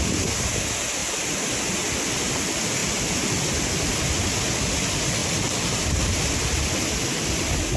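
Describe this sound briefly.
Steady rush of creek water running, with occasional low buffeting of wind on the microphone.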